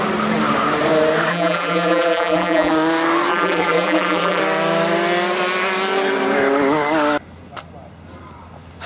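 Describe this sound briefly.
Several two-stroke kart engines racing on a circuit, their pitch climbing steeply as the karts accelerate and dropping as they lift off and brake, over and over as they pass.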